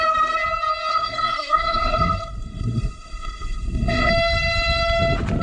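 Mountain bike disc brakes squealing on a wet, muddy trail: a steady pitched squeal that stops about two seconds in and starts again about a second and a half later, over tyre rumble and knocks from the ground.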